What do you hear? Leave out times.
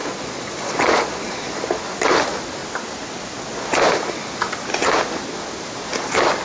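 Stainless steel blade, cut from a flattened spoon, drawn by hand across the coarse side of a sharpening stone.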